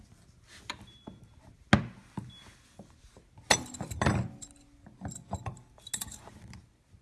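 Light clicks, clinks and knocks of a dispense handle being worked into the plunger of a Crathco barrel freezer's clear plastic valve body, with a sharp click about one and a half seconds in and a cluster of clinks around three and a half seconds in.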